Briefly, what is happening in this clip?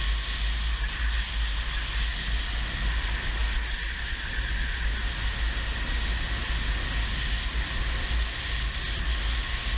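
Racing kart engine at speed, recorded onboard, its note dipping and rising as the kart brakes and accelerates through the corners, over a constant low rumble of wind on the microphone.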